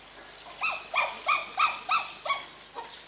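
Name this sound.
animal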